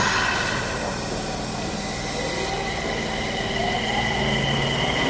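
Mitsubishi VVVF inverter and traction motors of a Nagoya Subway 5050 series car (hybrid SiC type, thought to be) starting from a station. Steady high inverter tones grow louder from about two and a half seconds in, and a motor whine then climbs in pitch as the train accelerates.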